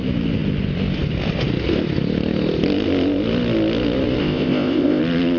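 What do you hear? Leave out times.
Motocross bike engine at full race pace, its pitch repeatedly climbing and dropping as the rider accelerates, shifts and rolls off for corners. It is heard close up from a camera mounted on the bike, with rushing air around it.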